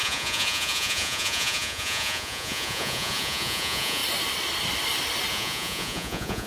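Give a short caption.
Steam engine powering a sawmill.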